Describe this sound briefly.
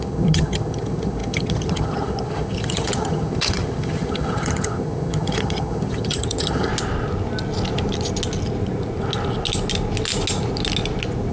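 Light handling noise of a Michell TecnoArm 2 tonearm and its cables: scattered small clicks and clatter as the phono cables are threaded through the VTA adjuster collar.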